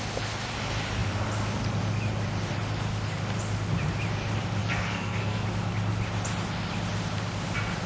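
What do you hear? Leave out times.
Outdoor garden ambience: a steady low hum over constant hiss.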